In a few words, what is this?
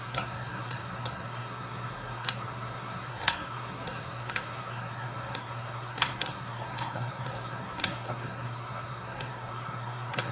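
computer mouse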